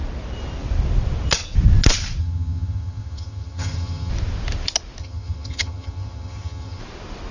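A .177 Brocock Compatto Sniper HR pre-charged pneumatic air rifle being fired: two sharp cracks about half a second apart, the second the loudest, then fainter clicks about three seconds later.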